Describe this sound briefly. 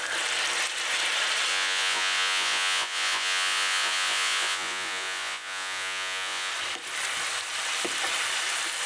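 Makhlama, minced meat and egg, sizzling in a frying pan, with occasional light taps as it is stirred.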